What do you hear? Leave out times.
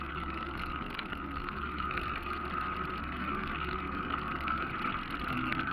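ATV engine running steadily while the machine drives along a trail.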